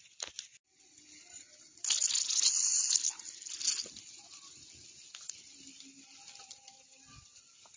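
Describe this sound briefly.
Wood embers and fire-roasted coconuts crackling, with many sharp, irregular pops and a faint sizzle.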